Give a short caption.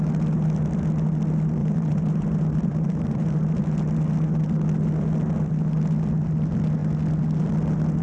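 Electric motor and propeller of a Carbon-Z Cessna 150 RC model plane buzzing steadily in flight.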